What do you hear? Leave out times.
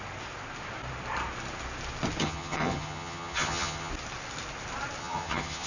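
Fried rice crackling quietly in a covered frying pan on a gas stove.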